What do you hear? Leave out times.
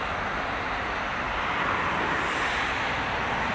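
General Electric GE90 turbofan engines of a Boeing 777-300ER running as the airliner rolls along the runway.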